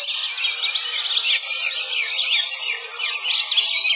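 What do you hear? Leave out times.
A chorus of songbirds, many quick overlapping chirps and twitters, going on steadily.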